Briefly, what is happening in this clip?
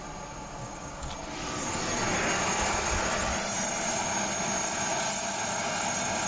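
Jet engines running on an airport ramp: a steady turbine whine over a rumbling rush. It comes in several short clips that cut abruptly from one to the next, each at a different level.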